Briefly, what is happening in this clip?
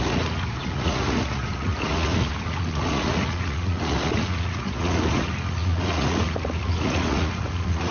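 Spa filtration pump and jets running, water churning and bubbling over a steady low motor hum.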